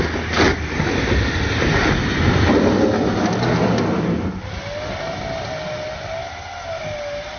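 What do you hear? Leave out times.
Four-wheel-drive vehicle engine revving under load.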